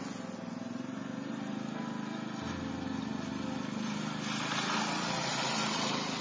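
Hisun Tactic 550 ATV's single-cylinder four-stroke engine running steadily as the quad comes closer, then a rushing splash from about four and a half seconds in as its wheels plough through a muddy puddle.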